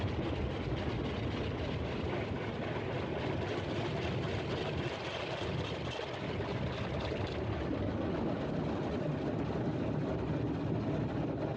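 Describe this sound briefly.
Rotating SofTecs wash brushes of a WashTec SoftCare 2 Pro car wash scrubbing wet and foamy over the car body, heard from inside the cabin: a dense, loud swishing with a fine rapid patter of brush strands on glass and panels.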